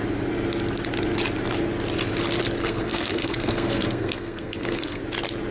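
Thin clear plastic packaging bag crinkling in the hand, a run of irregular crackles.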